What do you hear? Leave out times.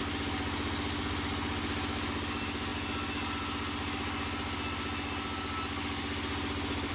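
Vertical band saw running steadily as it rips teak boards.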